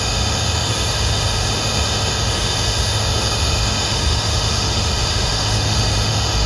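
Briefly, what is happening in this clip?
Tattoo machine buzzing steadily while its needle works over the skin.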